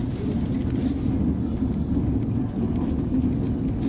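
Passenger train running at speed, heard from inside the carriage: a steady low rumble of the wheels on the rails.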